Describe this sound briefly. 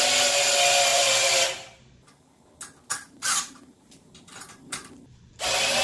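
Ridgid R82005 12V cordless drill-driver driving a 13 cm hex-head screw into wood without a pilot hole.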